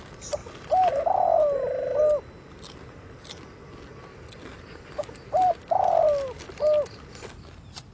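A dove cooing: the same rising-and-falling phrase twice, about four and a half seconds apart, with light clicks and crinkles in between.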